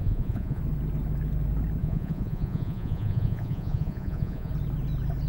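Water trickling and dripping around a paddled canoe gliding along a still channel, over a low steady rumble.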